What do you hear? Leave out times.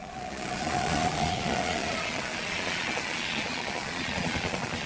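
A WAP-7 electric locomotive and its LHB passenger coaches pass close by at speed.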